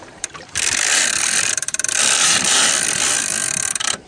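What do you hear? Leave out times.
Shimano Tiagra big-game reel being worked during a shark fight: mechanical clicking and gear noise.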